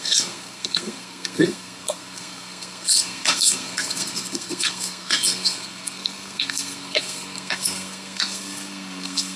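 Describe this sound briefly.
White wax crayon rubbed over paper laid on leaves.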